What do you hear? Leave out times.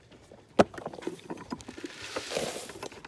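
Two sharp knocks.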